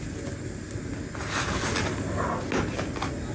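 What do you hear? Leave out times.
Crisp crust of a sliced whole-grain sourdough ring loaf crackling faintly as a hand lifts and handles it.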